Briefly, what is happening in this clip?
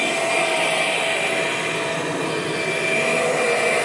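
Kirby Generation 6 upright vacuum running steadily: a loud, constant rush of air with a high steady whine from the motor and fan. The level shifts a little as it is pushed back and forth over carpet.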